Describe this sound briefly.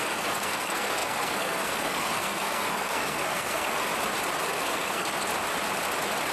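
A steady, even rushing hiss that stays unchanged throughout, with no voices.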